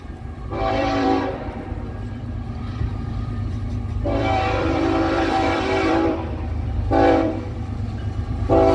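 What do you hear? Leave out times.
A BNSF ES44AC locomotive's Nathan K5HL five-chime air horn sounds the grade-crossing signal: long, long, short, long. After the horn stops, the locomotives' diesel engines run with a steady low rumble and the wheels on the rails as they pass close by.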